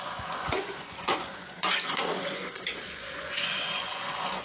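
A spoon stirring mutton pieces through thick masala in a small aluminium pressure cooker, with a low sizzle underneath. The spoon clinks sharply against the pot several times.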